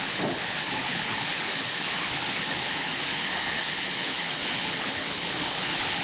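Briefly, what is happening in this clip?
Large vertical sawmill band saw running and ripping a wide wooden slab, a steady, loud, even rushing noise with no pauses.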